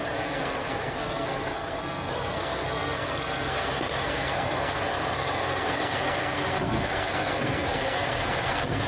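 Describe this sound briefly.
Fire engine's diesel engine running steadily as the truck drives up and manoeuvres.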